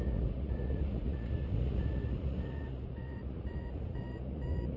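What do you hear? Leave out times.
Paragliding variometer beeping in quick short tones that run on throughout, the pitch drifting slightly up and down: the audio signal that the glider is climbing in rising air.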